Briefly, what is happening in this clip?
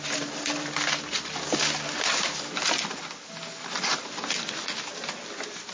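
Pet rats scrabbling and rustling through crinkly paper and food litter in a wire cage.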